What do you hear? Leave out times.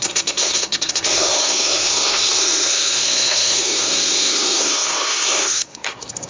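Woodworking noises from making and fitting a wooden finger joint.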